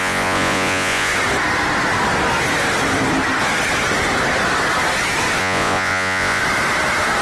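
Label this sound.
car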